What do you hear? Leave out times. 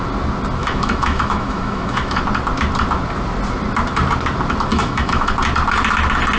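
Computer keyboard keys tapped in quick, irregular clicks, as frames are stepped through and an object is nudged into place in 3D software.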